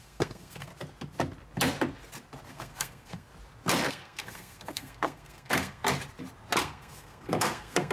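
Plastic trim panel around the Tesla Model X liftgate glass being pulled off by hand: about a dozen sharp clicks and snaps at uneven intervals as its retaining clips let go.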